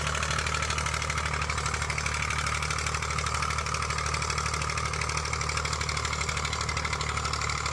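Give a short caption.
IMT 549 DV tractor's diesel engine running steadily while it drives a rear-mounted atomizer mist-blower sprayer, whose fan adds a rushing hiss over the engine note.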